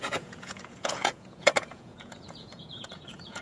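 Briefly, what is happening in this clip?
Toy front-loader garbage truck and toy dumpster being handled: scattered small clicks, scrapes and rattles of toy parts.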